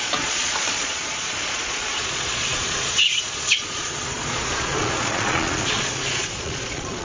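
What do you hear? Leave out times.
Food sizzling and frying in a hot wok over a high gas flame, with a metal ladle stirring and scraping against the wok in scattered clicks.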